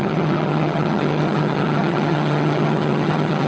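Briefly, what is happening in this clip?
Diesel train running on the line, its engine and running noise growing louder as it comes closer.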